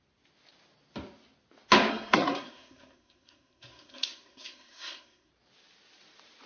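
Cupboard door and its contents being knocked. A thud comes about a second in, two loud clunks follow about two seconds in, then lighter taps and clicks.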